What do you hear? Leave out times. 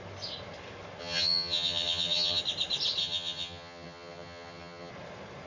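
Birds chirping.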